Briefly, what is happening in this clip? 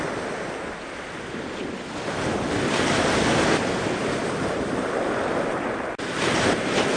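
Wind and rushing surf on open water, with wind buffeting the microphone.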